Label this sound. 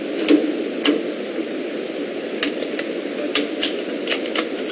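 circuit breaker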